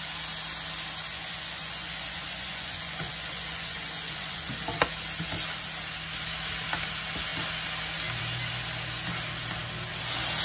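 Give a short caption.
Ground beef sizzling in a nonstick frying pan as it is stirred and broken up with a spatula.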